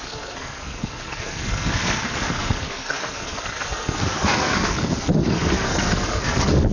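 Wind rushing and buffeting over the microphone of a camera carried by a skier moving downhill, with the hiss of skis sliding over packed snow. It grows louder and gustier in the second half.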